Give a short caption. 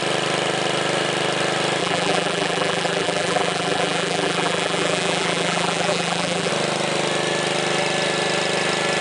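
Wisconsin ABS single-cylinder air-cooled engine running steadily, driving a generator.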